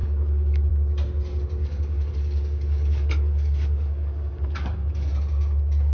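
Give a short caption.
KMZ passenger elevator car travelling, heard from inside the cabin: a steady low hum with a faint steady tone above it, and scattered clicks and knocks from the car.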